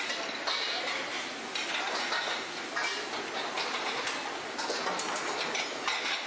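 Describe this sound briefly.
Busy restaurant kitchen line: metal woks, pans and utensils clinking and clanging in frequent irregular strikes over a continuous rushing noise from the burners and cooking.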